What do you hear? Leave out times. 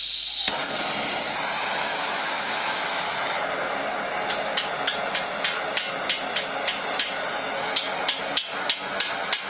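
Angle grinder with a cut-off disc cutting through steel box section, with a short break in the cutting.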